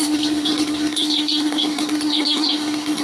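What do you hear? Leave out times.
Several baby chicks peeping in runs of short, falling peeps.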